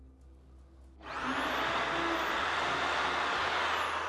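Dexter electric drill starting about a second in with a rising whine, then running steadily as it bores a 3 mm pilot hole into a block of wood. Its whine begins to fall near the end as the motor slows.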